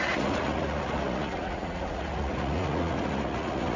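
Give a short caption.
Diesel engines of heavy farm machinery running: tractors and a forage harvester at work.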